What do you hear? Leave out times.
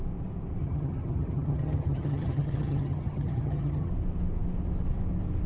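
Onboard running sound of an Isuzu Erga PDG-LV234L2 city bus under way: a steady diesel engine drone with the air conditioning running.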